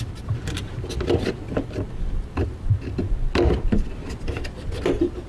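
Plastic underbody splash shield being pushed and fitted into place: scattered knocks and rubbing of plastic against the car's underside, with sharper knocks about one and a half seconds in, near four seconds and about five seconds in.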